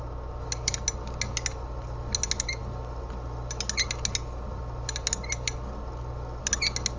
Sound effects > Other mechanisms, engines, machines
MECHRtch-Blue Snowball Microphone Winch, Wind Up, Squeaky, Mechanical Nicholas Judy TDC
A mechanical winch winding up with some squeaking.
squeak, Blue-brand, Blue-Snowball, mechanical, foley, wind-up, winch, squeaky